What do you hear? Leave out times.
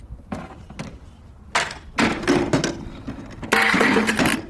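A scatter of sharp knocks and clacks.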